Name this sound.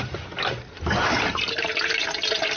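water pouring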